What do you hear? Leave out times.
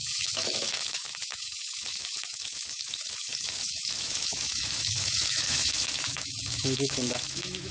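Chopped shallots and curry leaves sizzling in hot oil in an aluminium kadai, with a metal slotted spoon scraping and clinking against the pan as they are stirred.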